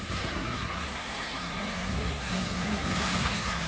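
Off-road SUV engines running hard as the vehicles drive fast across snow, over a constant rushing noise. A steady engine note comes in about two seconds in.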